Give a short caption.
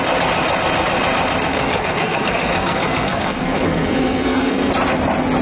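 Hydraulic breaker on a Doosan DX225LCA crawler excavator pounding a rubble pile in rapid, even blows, with the excavator's engine running underneath.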